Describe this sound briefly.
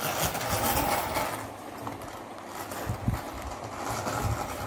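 Clear plastic toy packaging rustling and crinkling as it is handled, with a few light plastic knocks.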